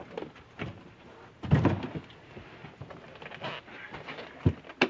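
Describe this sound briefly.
A cardboard shipping box being opened by hand: packing tape and plastic wrap torn and crinkled, cardboard flaps scraped and knocked, with many sharp clicks.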